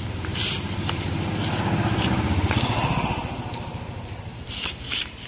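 A motor vehicle engine running, loudest in the first half and fading away over the last couple of seconds, with a few short scraping sounds over it.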